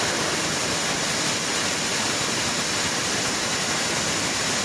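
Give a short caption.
Tractor-powered corn sheller running at a steady pace: a loud, even rushing noise of the threshing machine at work, unchanging throughout.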